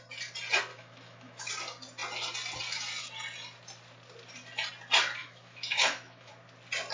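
Foil wrappers of trading-card packs crinkling as the packs are picked up and opened by hand: a series of short rustles, with a longer stretch of rustling about one and a half to three seconds in.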